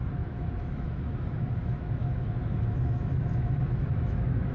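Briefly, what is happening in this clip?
Steady low rumble of a car's engine and the machinery of an automatic tunnel car wash, heard from inside the car's cabin as it rolls slowly up to the wash entrance.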